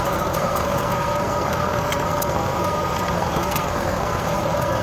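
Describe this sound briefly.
Outdoor air-conditioning condenser unit running.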